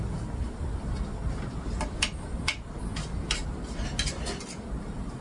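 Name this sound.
fork and plate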